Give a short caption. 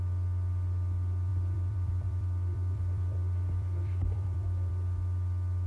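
Steady low electrical hum with faint higher buzzing tones above it, from the recording setup, broken by a few soft clicks.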